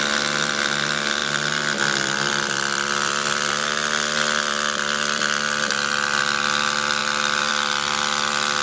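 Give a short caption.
Motorbike engine running hard, driving a chain-driven paddle wheel on a home-made catamaran, with the hiss of spray thrown off the paddle wheel. The engine note is steady.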